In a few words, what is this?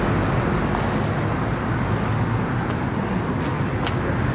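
traffic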